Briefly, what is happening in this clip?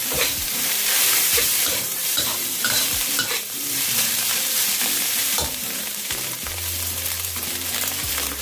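Fried rice with egg being stir-fried in a hot black wok: a steady sizzle, with a metal spatula repeatedly scraping and knocking against the pan as the rice is tossed.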